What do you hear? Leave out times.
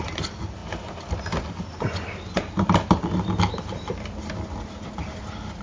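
Light, scattered clicks and taps of hand handling as a drive belt is worked onto the pulleys of a homemade drum carder.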